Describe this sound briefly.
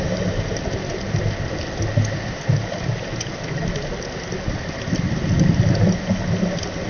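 Underwater, a scuba diver's regulator breathing.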